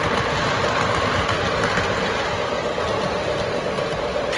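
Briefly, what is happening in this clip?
Lionel model train running on its track.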